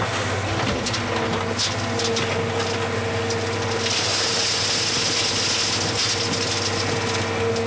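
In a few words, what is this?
skid steer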